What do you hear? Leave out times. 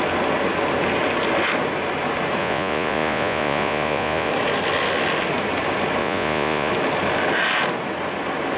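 Samstar 40 x 160 engine lathe running under power, its headstock and feed gearbox giving a steady mechanical running noise. Several times there is a brief burst of gear noise as the feed-change levers are shifted while the machine runs.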